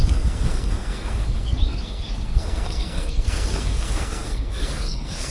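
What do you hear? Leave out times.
Outdoor background noise with a low rumble, and small birds chirping briefly now and then.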